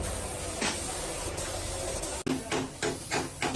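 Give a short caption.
Air-fed gravity spray gun hissing as it sprays paint, with a few single sharp clicks.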